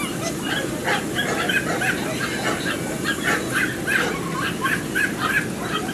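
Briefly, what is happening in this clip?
A handheld squeaky toy squeaked over and over in quick, uneven bursts to hold a show terrier's attention, over a steady low background rumble.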